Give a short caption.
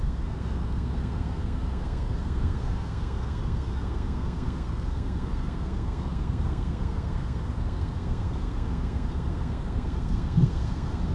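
Steady low rumble of a car's engine and tyres on the road, heard from inside the cabin while driving.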